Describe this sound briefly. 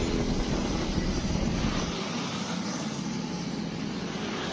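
Car driving along a road, heard from inside: steady engine and road noise.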